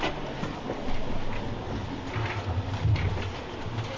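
Audience murmuring and shifting in a full auditorium before the show, with a low rumble that swells in the second half and scattered small knocks and rustles.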